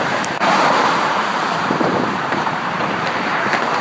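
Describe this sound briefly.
Steady road traffic: cars passing on the bridge roadway just beside the walkway.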